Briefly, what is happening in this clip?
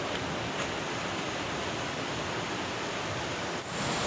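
Steady rushing of a small mountain stream's water.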